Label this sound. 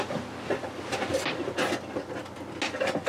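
rummaging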